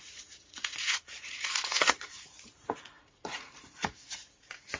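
Paper envelope being handled and opened by hand: rustling, scraping and tearing-like paper noises as the lace band is slid off and the flap pulled open, loudest about two seconds in, followed by a few short sharp paper snaps.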